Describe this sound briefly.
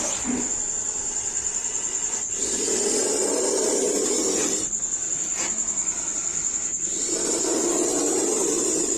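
Indian spectacled cobra hissing with its hood spread.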